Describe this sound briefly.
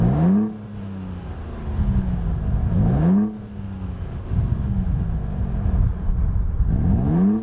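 Ford Bronco Raptor's twin-turbo 3.0-litre V6 being blipped over and over through its exhaust.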